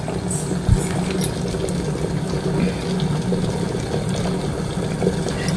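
Water boiling in a Prestige 1.5-litre stainless steel electric kettle: a steady bubbling rush, with a single low thud about a second in.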